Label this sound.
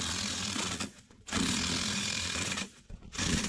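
impact wrench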